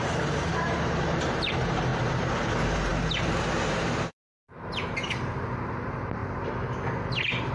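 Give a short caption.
Budgerigars chirping.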